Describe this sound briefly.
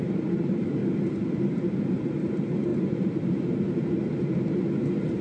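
Steady cabin noise of a jet airliner in descent, heard from a window seat over the wing. Engine and airflow noise sit mostly low, with a faint steady whine above it, unchanging throughout.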